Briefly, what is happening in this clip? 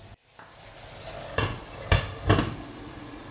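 Potatoes and cauliflower with tomato paste sizzling in a non-stick frying pan while a wooden spatula stirs them, with small scrapes and taps.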